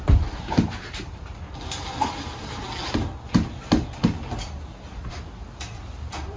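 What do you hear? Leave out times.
Irregular clinks, clicks and knocks of metal fire-pit parts being handled and screwed together, with a few louder clanks scattered through.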